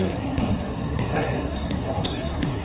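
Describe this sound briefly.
A basketball bouncing on an outdoor hard court: several separate thuds.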